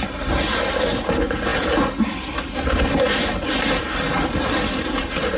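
Cardboard box rustling and scraping as a boxed set of glass food containers is tugged and worked out of its tight packaging.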